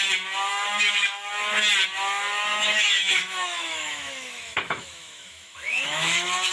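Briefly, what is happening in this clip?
Corded electric hand planer running loud and high-pitched, its whine wavering in pitch as the blades cut the board.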